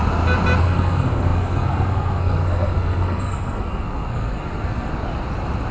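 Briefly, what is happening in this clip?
Busy city-street traffic.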